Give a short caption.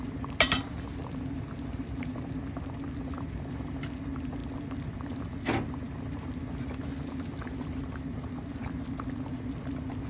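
Cream stew simmering and bubbling in a pan over a steady low hum.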